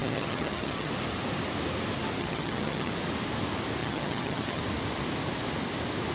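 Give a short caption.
Steady rushing noise of a Semeru cold-lahar flood: a torrent of muddy water, sand and stones pouring across a wide riverbed, even and unbroken.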